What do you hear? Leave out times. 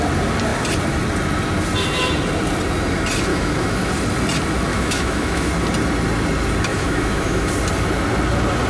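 Steady rumble of passing street traffic, with sharp metallic clicks of steel spatulas tapping and scraping on a hot iron griddle as hotcakes are turned.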